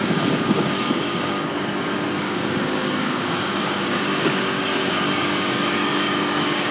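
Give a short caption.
A boat engine running steadily with a constant hum.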